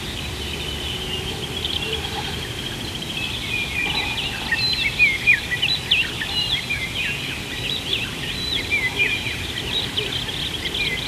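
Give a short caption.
Many small birds chirping and calling together.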